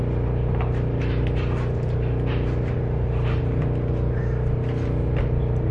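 A steady low hum runs throughout, with faint scattered soft ticks and rustles as a pizza slice is pulled from its cardboard box.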